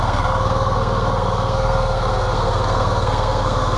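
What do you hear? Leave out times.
Tobata two-wheel walk-behind micro tractor's single-cylinder diesel engine running steadily under load as it tills the soil, at an even pitch and level throughout.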